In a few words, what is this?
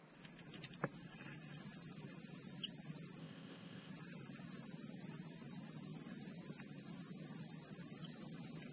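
insects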